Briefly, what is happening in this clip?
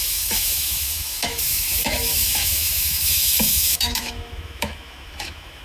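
Minced mutton sizzling as it fries in a large pan.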